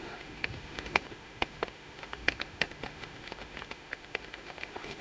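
Scattered sharp ticks and pops at an uneven pace over a faint hiss: rain pattering in a wet forest, and a small smoking kindling fire crackling, while thin sticks are stood around it.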